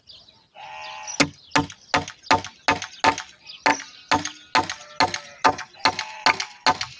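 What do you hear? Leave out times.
Hammer driving nails into a timber frame.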